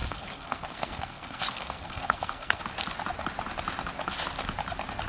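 Horse's hooves striking a packed dirt track under a rider, a rapid, even run of hoofbeats.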